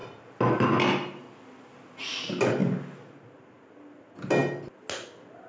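Several separate knocks and clunks as whole sweet potatoes are dropped one at a time into an aluminium pressure cooker pot and the pot is handled on the counter.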